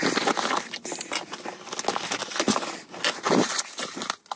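Thin foam packing wrap and tape being pulled off a new handbag: irregular crinkling and rustling with scattered sharp crackles, a brief lull about three seconds in, then a few sharp snaps near the end.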